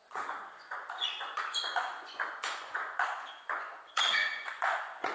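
A table tennis rally on a Donic table: the celluloid ball clicks off the rackets and bounces on the tabletop in quick alternation, about three or four knocks a second. It starts about half a second in, after a near-quiet moment.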